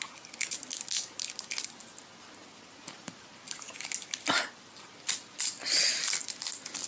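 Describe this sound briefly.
Cellophane wrapper of a hard candy crinkling in irregular short bursts of rustles and clicks, as it is handled and a cat bites at it.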